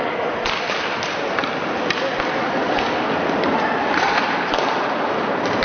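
Ice hockey play in an indoor rink: skate blades scraping on the ice and a dozen or so sharp clicks of sticks on the puck and on each other, over a steady din with scattered voices.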